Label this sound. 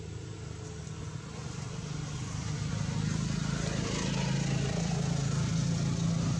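vehicle engine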